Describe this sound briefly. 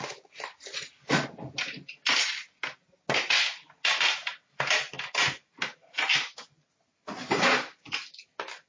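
Hands handling trading-card packaging and cards: an irregular run of short rustles, scrapes and clicks, with a couple of brief pauses.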